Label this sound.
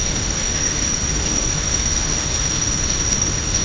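insects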